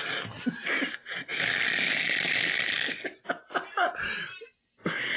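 A man laughing hard in short bursts, about three and a half seconds in, after a loud rushing burst of noise that lasts about a second and a half.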